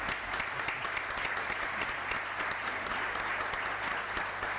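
Audience applauding steadily: many people clapping at once in a room.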